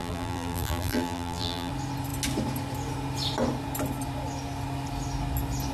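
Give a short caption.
Pieces of raw meat dropped into an empty metal pressure cooker pot, landing with a few sharp knocks against the metal.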